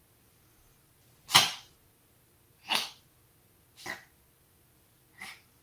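A domestic cat sneezing four times in a row, a little over a second apart, each sneeze quieter than the one before. The sneezing was set off by a little straw of grass that worked its way into the cat's nose after it ate grass.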